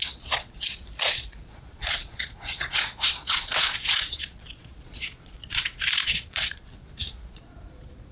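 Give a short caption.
Chopsticks tapping and scraping as they spread shredded potato over parchment paper: a run of light, irregular clicks and rustles.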